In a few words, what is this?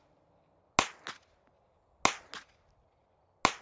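rifle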